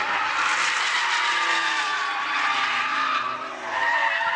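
Audi drift car's engine revving up and down as it slides sideways, with tyres squealing and skidding on the tarmac.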